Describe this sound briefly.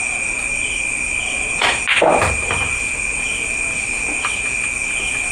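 Crickets chirping steadily in a high, pulsing trill. Two louder pool-ball clacks break through it.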